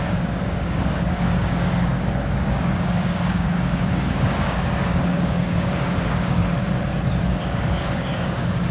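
Steady low mechanical hum, like a motor running at an even speed, with wind rumbling on the microphone.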